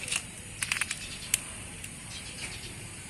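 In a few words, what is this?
ambience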